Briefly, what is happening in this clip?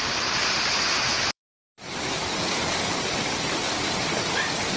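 A downpour of rain and hail: a dense, steady hiss of falling drops and stones.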